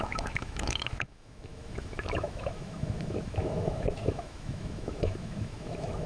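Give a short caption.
Water sloshing and gurgling around an underwater camera as a spearfishing freediver swims, with irregular sharp crackles and knocks coming in clusters and calmer stretches between them.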